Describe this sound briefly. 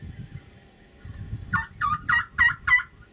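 Turkey yelping.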